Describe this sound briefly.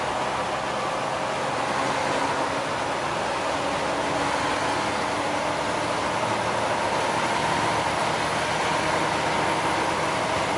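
Steady road noise of a semi truck cruising at highway speed, heard inside the cab.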